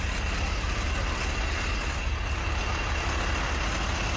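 Heavy truck's diesel engine running steadily, a low even rumble, with a faint steady high whine above it.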